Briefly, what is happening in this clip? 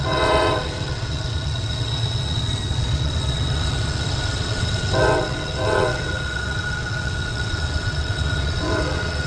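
Norfolk Southern double-stack freight train passing on a curve, its diesel locomotives rumbling and steady high-pitched wheel squeal running underneath. The locomotive air horn sounds five short blasts.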